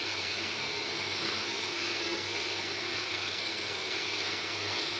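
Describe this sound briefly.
Metal lathe running steadily with its chuck and workpiece spinning: an even mechanical hum and hiss.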